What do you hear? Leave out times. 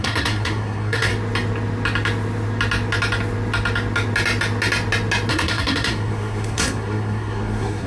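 A knife and a cardboard cake board clicking and scraping against a hard worktop while sponge cake is cut, in two clusters of short taps, over a steady low hum.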